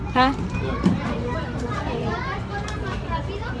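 Children's voices and chatter in the background, with a short close "huh?" near the start.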